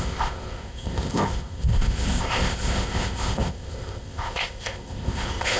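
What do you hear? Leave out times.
Wooden rolling pin rolling back and forth over cinnamon-star dough spread on sugar, a low uneven rubbing rumble. A few knocks break in.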